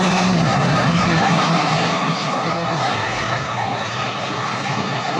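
A pack of Renegade-class stock cars racing on a short oval track, their engines running hard together in a steady drone. The sound fades a little as the pack goes down the far side and swells again near the end.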